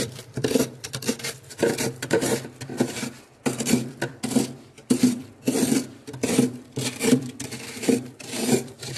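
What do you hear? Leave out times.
Metal spoon scraping the frost built up on a freezer's inner walls.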